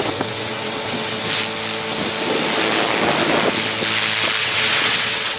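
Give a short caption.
Align T-Rex 450 Sport electric RC helicopter heard from its own onboard camera: the steady whine of the motor and spinning rotor. Several rushes of wind noise on the microphone swell and fade over it.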